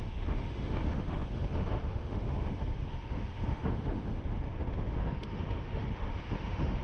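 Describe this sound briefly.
Strong wind buffeting the microphone over a steady low rumble of a moving vehicle.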